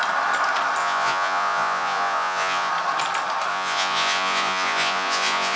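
Model train running along the layout track: a steady motor whir with irregular light clicks of its wheels on the rails.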